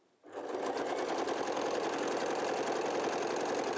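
Domestic electric sewing machine starting about half a second in and then running steadily at speed with a fast, even needle rhythm, stitching a straight seam through two layers of cotton fabric.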